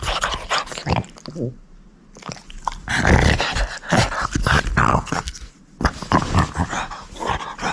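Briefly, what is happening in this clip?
French bulldog chewing and gnawing a textured ring toy up close: irregular crunching and clicking bites, broken by short pauses.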